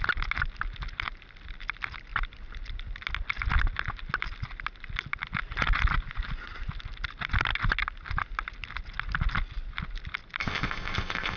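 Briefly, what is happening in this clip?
Skiing down a snowy run heard through a helmet-mounted camera: skis scraping and hissing over the snow.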